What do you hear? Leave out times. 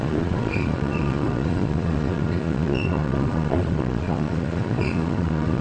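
Korail 7400-series diesel locomotive pulling away under power: a steady deep engine drone with short high squeaks here and there.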